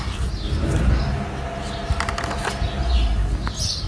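Pages of a hardcover picture book being turned and handled, a few short papery clicks and rustles over a low, steady outdoor rumble.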